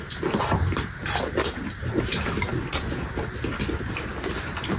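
Close-miked eating: chewing and lip-smacking, with irregular small wet clicks as rice and chicken gizzard curry are mixed and eaten by hand.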